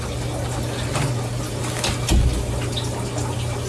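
Fabric rustling as a gingham top is pulled on over the head and T-shirt, with one sharp thump a little past halfway through, over a steady low hum.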